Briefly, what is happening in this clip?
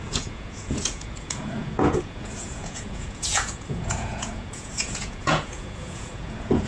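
Sparse, quiet clicks and taps from hands working a glue stick and pressing torn pieces of paper onto a sheet.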